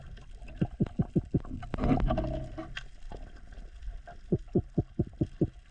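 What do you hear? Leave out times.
Underwater sound on a coral reef.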